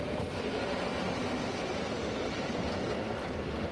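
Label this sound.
rail vehicle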